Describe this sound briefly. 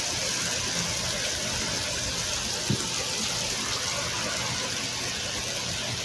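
Heavy rain falling steadily, a constant hiss.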